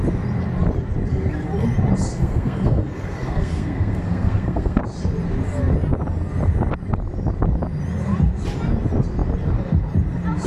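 1987 Huss Break Dance 1 fairground ride heard from one of its spinning cars: a loud, steady low rumble of the turning platform and cars, with scattered clicks and knocks.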